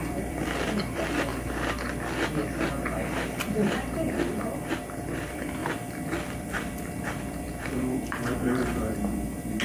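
A person chewing a mouthful of crunchy cereal in milk, quiet crunches and wet mouth clicks going on throughout, with a spoon working in the bowl.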